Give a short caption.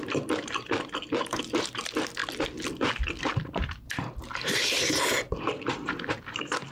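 A spoon mixing bibimbap in a stainless steel bowl: rice, kimchi, tuna and gochujang give wet, sticky squelching, with rapid small clicks of the spoon against the metal.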